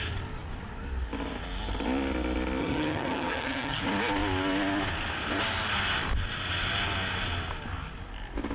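Motocross dirt bike engine heard close up from the bike, revving up and dropping back several times as the throttle is worked over the jumps and turns. A single sharp knock about five and a half seconds in.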